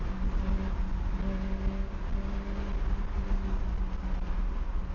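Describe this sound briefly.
Citroën Saxo VTS rally car's four-cylinder engine heard from inside the cabin, pulled hard through the gears.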